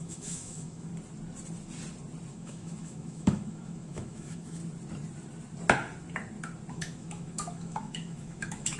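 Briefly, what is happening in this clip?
Wooden spoon beating raw eggs and salt in a ceramic bowl: irregular wet taps and knocks of the spoon against the bowl.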